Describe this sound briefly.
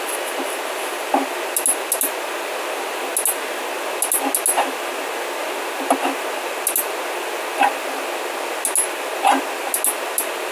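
Computer mouse clicking: single clicks and quick double-clicks at irregular intervals over a faint steady hiss.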